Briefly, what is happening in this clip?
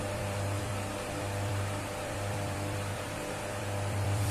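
Steady low electrical hum throughout, with a few short scratches of a marker drawing strokes on a whiteboard.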